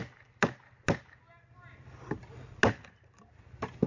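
A steel knife blade chopping into an oak branch: sharp woody knocks, three quick blows about half a second apart, then a louder one a little before three seconds, and a couple of lighter knocks near the end.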